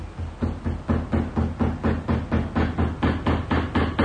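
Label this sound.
knocking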